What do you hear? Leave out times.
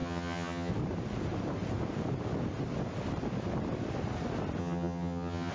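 FlowRider surf simulator's pumped sheet of water, a loud steady rush of water pouring over the ride surface, with wind buffeting the microphone.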